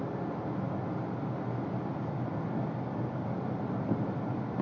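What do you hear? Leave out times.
Steady rumbling background noise of a large indoor hall.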